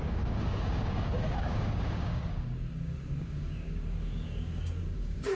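Road traffic rumbling steadily below, with a hiss that thins out about halfway through. Voices and laughter come in near the end.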